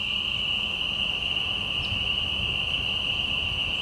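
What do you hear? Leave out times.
A steady, unbroken high chorus of insects.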